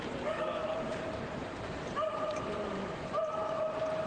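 Voices of several people talking and calling out, over a steady pitched tone that holds for a second or more at a time and breaks off twice.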